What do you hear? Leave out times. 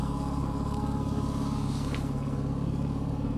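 Boat's outboard motor running steadily at trolling speed, an even hum with no change in pitch.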